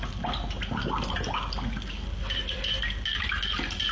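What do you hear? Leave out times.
A puppy pawing and nosing at the water in its bowl, making small irregular splashes and drips.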